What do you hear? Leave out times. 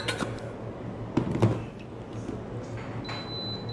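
Knocks and clinks of café counter work over a steady low machine hum.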